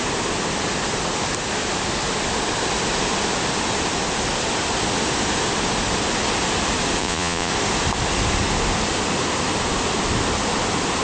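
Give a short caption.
Ocean surf breaking and washing up the beach, a steady rushing noise that swells a little now and then.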